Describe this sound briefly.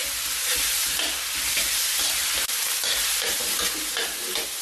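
Fried rice sizzling in a wok while a metal spatula stirs and tosses it, with repeated sharp clinks and scrapes of the spatula against the pan.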